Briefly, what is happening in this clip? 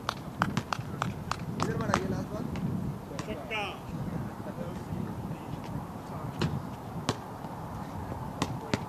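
A few people clapping after the winning boundary.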